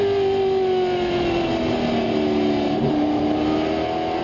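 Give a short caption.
Limited Late Model race car's V8 engine heard from inside the cockpit at racing speed.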